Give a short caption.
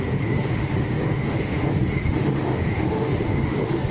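Handheld gas blowtorch running in a steady rushing hiss as it sears ground meat in a wok, flames flaring up from the pan, with a thin steady whistle above the noise.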